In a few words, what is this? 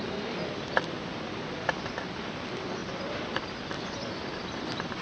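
outdoor ambience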